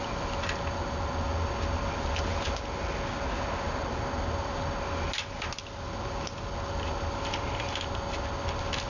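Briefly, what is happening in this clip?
Ratchet wrench clicking in uneven runs, with the odd clink of the steel socket, as the connecting-rod cap nuts are loosened to get at a suspected spun rod bearing.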